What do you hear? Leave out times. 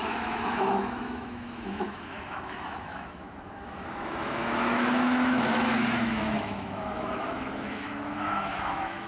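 A BMW E46 saloon's engine revving up and down as the car is driven hard through tight turns, its pitch rising and falling again and again.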